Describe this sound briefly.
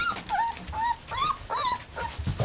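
Labrador retriever puppies whimpering and whining over and over in short, high, rising-and-falling squeals as they eat. Wet clicks and smacks of the puppies eating soft food from a bowl run underneath.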